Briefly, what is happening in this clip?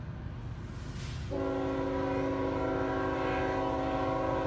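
Norfolk Southern locomotive air horn sounding several tones at once, ending a blast.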